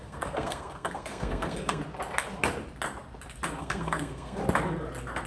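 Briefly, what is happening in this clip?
Table tennis balls being hit in a multiball drill.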